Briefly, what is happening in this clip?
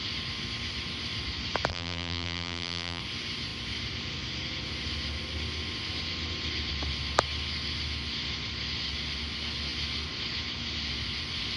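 Steady hissing night ambience of a thunderstorm.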